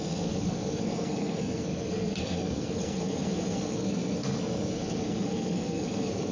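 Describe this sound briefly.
A metal ladle scraping and clinking now and then against a wok and ceramic bowls as soup is ladled out, over a steady kitchen hum.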